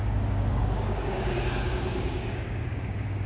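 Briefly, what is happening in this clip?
A motor vehicle's engine running close by with a low, steady hum.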